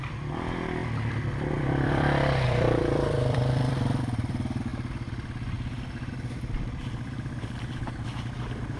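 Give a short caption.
KTM 450 SX dirt bike's single-cylinder four-stroke engine running close to the rider's helmet.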